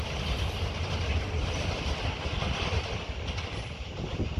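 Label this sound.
train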